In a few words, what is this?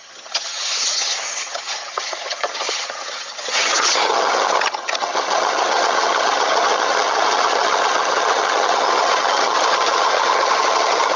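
snowmobile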